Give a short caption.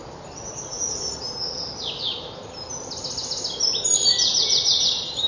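Outdoor ambience of small birds calling: high-pitched chirps and short trilled phrases, repeated throughout, over a faint steady background hiss.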